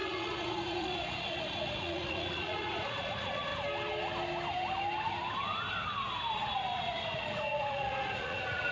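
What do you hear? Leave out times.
A siren wailing slowly.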